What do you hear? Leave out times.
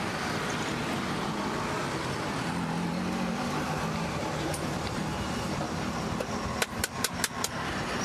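Street traffic noise runs steadily.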